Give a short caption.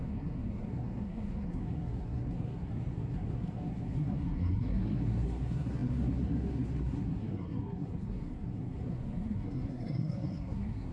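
MAN 18.220 diesel bus heard from inside the passenger cabin while under way: a steady engine and road rumble with a constant drivetrain whine.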